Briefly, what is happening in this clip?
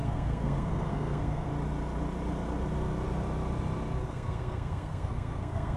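Keeway Superlight 125 motorcycle engine running under way, its pitch rising and falling as the bike speeds up and slows, with wind noise on the microphone.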